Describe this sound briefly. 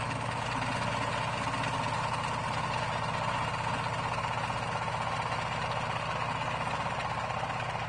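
Shifeng 350L mini tractor's diesel engine running steadily while spraying, slowly fading as the tractor moves away.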